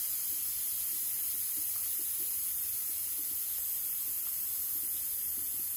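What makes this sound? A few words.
moka pot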